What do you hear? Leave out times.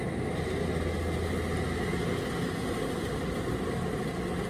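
Kubota DC-105X rice combine harvester running steadily under load as it cuts rice, a constant engine and machinery drone.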